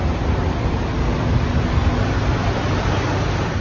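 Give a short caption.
Scania K230UB city bus heard from on board, its diesel engine and automatic gearbox running under a steady low rumble, the pitch rising and falling again and again as the bus pulls away, accelerates and shifts gear.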